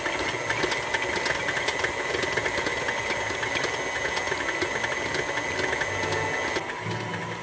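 KitchenAid Artisan stand mixer running steadily, its motor whining as the flat beater creams butter and sugar in the steel bowl, with fast ticking throughout. The motor whine stops about seven seconds in.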